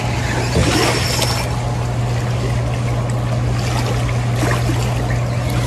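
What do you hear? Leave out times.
A steady low hum under an even wash of running water.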